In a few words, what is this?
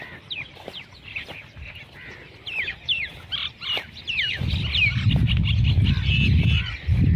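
bird flock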